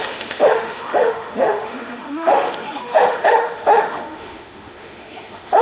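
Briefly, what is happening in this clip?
A dog barking repeatedly as it runs, in quick clusters of short barks with a few brief pauses.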